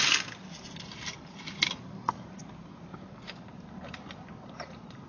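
A foil snack wrapper (a Pop-Tarts packet) crinkles sharply as it is handled for about half a second at the start. After that come scattered small clicks and taps of handling a plastic soda bottle, over a faint steady hum.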